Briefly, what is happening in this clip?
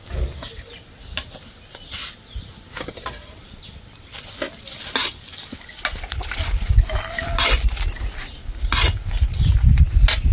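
Metal spoon clinking and scraping against ceramic plates as rice is served out, a string of sharp separate clicks.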